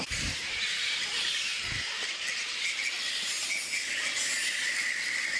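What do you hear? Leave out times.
Roosting colony of flying foxes (large fruit bats) squealing and chattering in a dense, shrill chorus.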